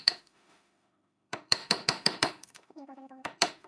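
A hammer striking a chisel to chop out a notch in a pine board, sharp metallic clinks: a couple of blows at the start, a quick run of about half a dozen blows in the middle, and one more near the end.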